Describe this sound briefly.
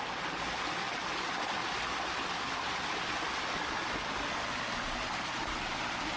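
Creek water spilling down the stepped spillway of a small dam, a steady splashing rush of running water.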